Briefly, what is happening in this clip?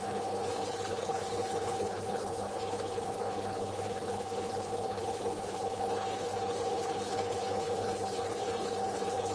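Film projector running: a steady mechanical whirr with a constant hum that does not change.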